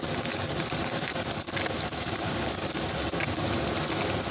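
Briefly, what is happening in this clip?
Hot oil sizzling steadily in a frying pan as panko-breaded pieces deep-fry.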